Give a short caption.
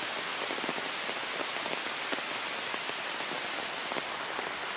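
Heavy rain falling steadily: a dense, even hiss peppered with fine ticks of individual drops.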